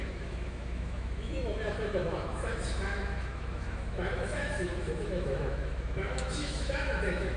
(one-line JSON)
{"title": "Ketagalan Boulevard - Speech", "date": "2014-03-30 18:45:00", "description": "Former national policy adviser, the site in protest, People cheering, Nearby streets are packed with all the people participating in the protest, The number of people participating in protests over Half a million\nBinaural recordings, Sony PCM D100 + Soundman OKM II", "latitude": "25.04", "longitude": "121.52", "altitude": "13", "timezone": "Asia/Taipei"}